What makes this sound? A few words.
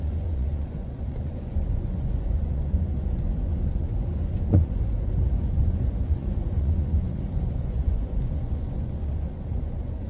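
car interior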